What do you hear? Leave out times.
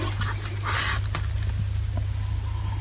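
Brief rustles and scrapes of a fabric carrying bag being handled.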